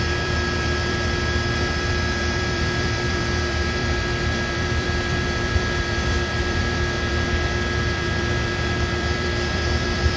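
Steady machine or electrical hum with constant hiss, unchanging throughout, with a few soft bumps near the end.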